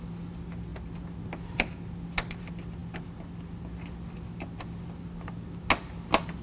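Scattered sharp plastic clicks as a trim panel tool pries two-piece plastic push-pin retainers out of a plastic radiator cover: the clearest about two seconds in and two close together near the end, over a steady low hum.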